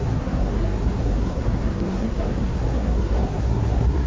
berlin: manitiusstraße/nansenstraße - the city, the country & me: people on balcony
people talking on a balcony
the city, the country & me: august 20, 2010
Berlin, Deutschland, 20 August 2010